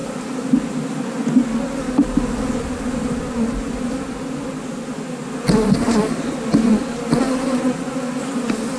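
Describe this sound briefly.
Honey bees buzzing steadily around an opened hive box, a continuous hum.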